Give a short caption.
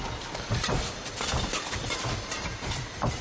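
Badminton rackets striking the shuttlecock in a fast doubles rally.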